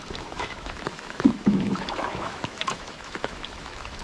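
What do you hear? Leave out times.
Rain falling on a lake's surface with a steady hiss.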